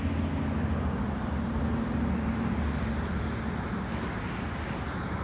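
Steady traffic noise from a busy multi-lane highway: a continuous rush of tyres and engines with a low hum underneath, easing slightly toward the end.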